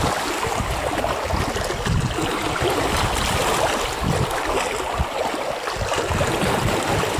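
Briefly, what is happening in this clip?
Wind blowing across the microphone, an uneven low buffeting with gusts that swell and fade a few times.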